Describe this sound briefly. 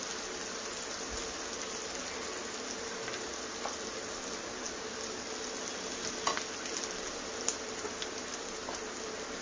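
Chopped onion and green capsicum sizzling steadily as they fry in oil in a nonstick pan, with a few light clicks of a silicone spatula against the pan as they are stirred.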